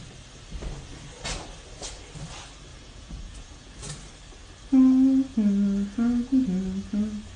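A person humming a short tune in a small room, about six held notes stepping up and down, starting a little over two-thirds of the way in. Before it there are only faint taps and rustles.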